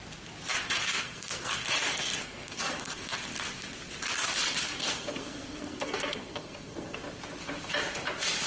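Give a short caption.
Handling noises as a banksia pod is fitted and tightened into the chuck of a small wood lathe: irregular clicks, knocks and rustling scrapes of the fibrous pod against the metal chuck.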